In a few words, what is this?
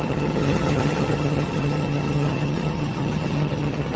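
construction machinery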